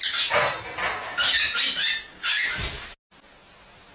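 Several short, sharp animal calls in quick succession, in three groups, cut off abruptly about three seconds in, followed by faint background noise.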